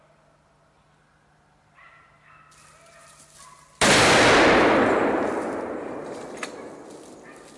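A single gunshot at a running wild boar about three and a half seconds in. It is very loud and echoes away slowly over several seconds, and a sharp click comes a couple of seconds later.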